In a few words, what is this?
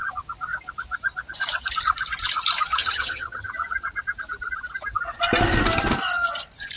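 liquid pouring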